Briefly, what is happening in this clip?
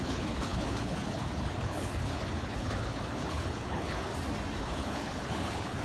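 Empty autorack freight cars rolling past on their wheels, a dense rumble of wheels on rail with scattered sharp clicks.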